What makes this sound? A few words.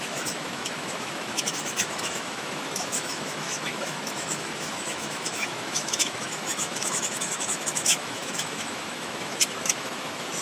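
chicken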